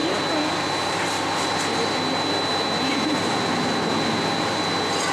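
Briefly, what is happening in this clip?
Roll sublimation heat press running: a steady mechanical drone with a constant high-pitched whine.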